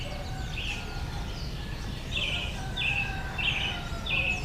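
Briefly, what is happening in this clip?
Small birds singing in quick runs of short chirps, over and over.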